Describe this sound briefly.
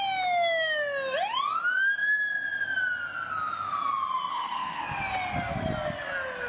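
Emergency siren on a responding fire department vehicle, sounding a wail.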